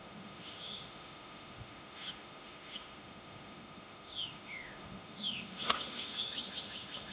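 A single sharp crack of a golf club striking a teed-up ball, a bit over two-thirds of the way through, over outdoor quiet with birds calling: a couple of falling whistled notes, then a quick run of repeated chirps.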